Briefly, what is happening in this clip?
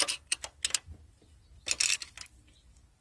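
A screwdriver clicking against the valve spring retainer and keepers of a GM 3800 Series II engine while the keepers are worked loose.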